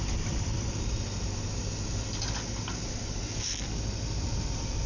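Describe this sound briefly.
JCB backhoe loader's diesel engine running steadily under load as the backhoe digs soil.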